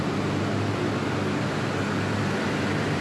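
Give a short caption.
Chassis dynamometer session on a BAIC BJ20 1.5 turbo: a loud, steady rushing noise with a low hum, the dyno's cooling fan blowing with the car running on the rollers.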